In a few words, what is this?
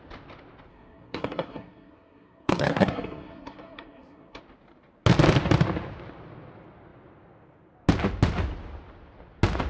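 fireworks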